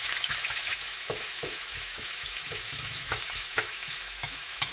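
Garlic and onions sizzling in hot canola oil in a wok, with a steady hiss. They are stirred with a utensil that knocks and scrapes against the pan several times.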